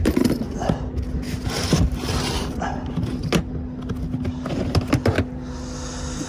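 Scattered sharp clicks and knocks of gear being handled, with a cluster of plastic clicks a little after four and a half seconds in as a plastic cooler is opened. A faint steady low hum runs underneath.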